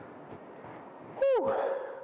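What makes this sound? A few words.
breathing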